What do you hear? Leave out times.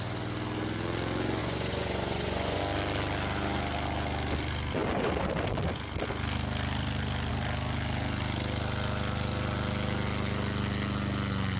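SD-1 Minisport microlight's engine and propeller running steadily at run-up power.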